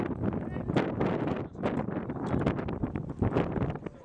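Wind buffeting the camera's microphone in uneven gusts, a loud rumbling rush.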